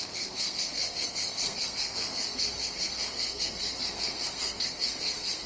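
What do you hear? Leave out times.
Cicadas singing: a loud, high buzz that pulses rapidly and evenly.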